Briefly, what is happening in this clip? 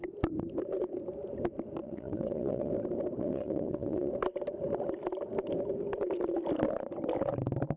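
Muffled underwater sound picked up by a submerged camera.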